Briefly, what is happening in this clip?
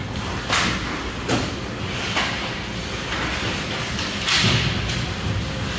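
Hockey play: a string of irregular sharp cracks and knocks of sticks and puck striking, about half a dozen hits.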